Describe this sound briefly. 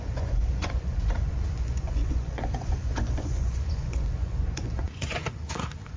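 Steel kebab skewers of chicken clinking and tapping as they are set down across a charcoal grill, a scatter of short sharp metallic clicks, some with a brief ring.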